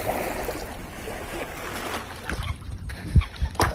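A dachshund jumping into lake water with a splash right at the start, then water sloshing and settling as it swims, with a few low thumps near the end.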